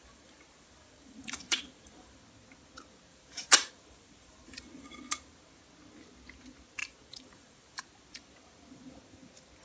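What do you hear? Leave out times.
Chewing of the last crunchy bits of salad.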